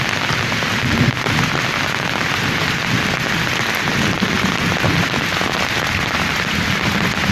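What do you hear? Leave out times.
Heavy rain falling steadily on a pond, a dense even hiss.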